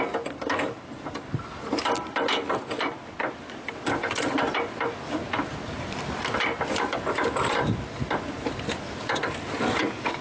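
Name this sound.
ratchet wrench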